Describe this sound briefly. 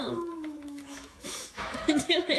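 Young women's voices, excited and mostly without clear words.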